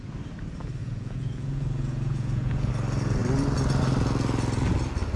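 A small motorcycle's engine running as it comes along the road. It grows louder, peaks about three and a half to four and a half seconds in, then eases off.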